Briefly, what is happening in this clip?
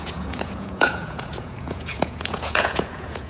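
Pickleball rally.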